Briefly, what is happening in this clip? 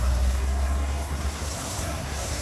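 Outdoor road and traffic noise, with wind rumbling on the microphone in gusts that swell and fade as the camera moves along the street.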